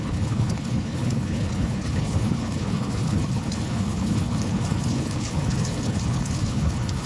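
Kibbeh (bulgur-and-meat shells) deep-frying in hot oil in a pan: steady sizzling with many fine crackles.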